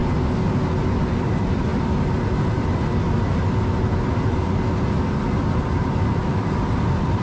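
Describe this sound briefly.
Large farm harvest machinery running steadily, a continuous engine hum with a few held tones.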